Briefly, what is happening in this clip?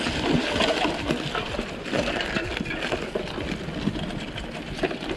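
A 29-inch mountain bike riding along a dirt trail.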